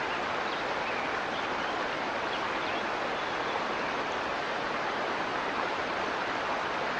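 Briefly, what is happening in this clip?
Mountain creek flowing, a steady rush of water with faint small splashes.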